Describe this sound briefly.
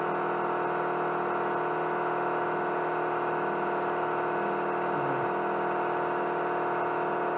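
A motor running steadily, a constant machine hum with several fixed tones.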